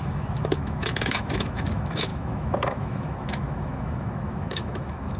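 Toy Nerf blasters being handled and loaded, a series of short sharp plastic clicks and rattles, the loudest about a second in and again about two seconds in.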